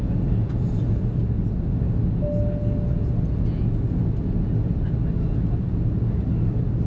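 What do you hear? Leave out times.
Steady cabin noise of an Airbus A330-343 climbing after takeoff, heard from a window seat over the wing: the Rolls-Royce Trent 700 engines and the airflow make a deep, even rumble.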